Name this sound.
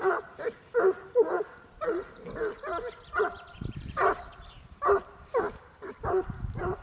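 dog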